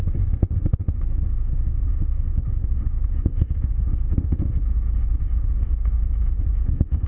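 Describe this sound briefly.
Jeep Wrangler driving at highway speed: a steady low rumble of engine, tyres and wind noise that holds even throughout.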